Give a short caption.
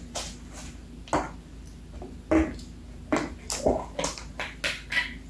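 Short clinks and knocks of tableware on a kitchen counter as a glass jam jar and a plate of toast are handled, a dozen or so sharp taps.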